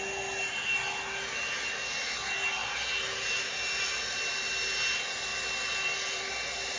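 FoxyBae hot air brush (blow-dryer brush) running steadily: a rush of blown air with a constant motor whine over it.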